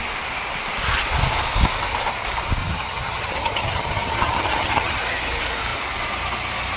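Lego 9V train running along the track, its wheels rattling over the metal rails with a few low knocks.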